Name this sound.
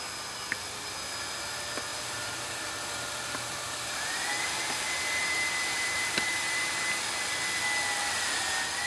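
cordless drill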